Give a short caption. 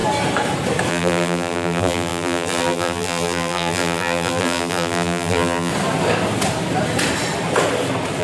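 A large fish being scaled with a plastic scaler on a wooden chopping block.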